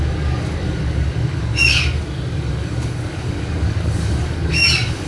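Ringneck parakeet giving two short, sharp squawks that fall in pitch, about one and a half seconds in and again about four and a half seconds in, over a steady low rumble.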